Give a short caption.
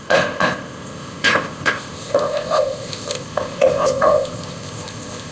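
Minced garlic frying in oil in a nonstick pot, a faint steady sizzle under irregular scrapes and knocks of a spoon stirring it against the pot.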